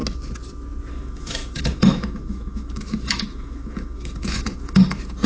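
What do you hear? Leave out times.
Hands handling a flexible 3D-printed back cap as it is worked into the metal rear cell of an Apertura Carbonstar 150 telescope.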